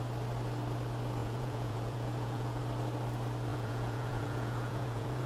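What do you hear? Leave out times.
Steady low hum under a constant even hiss, unchanging throughout.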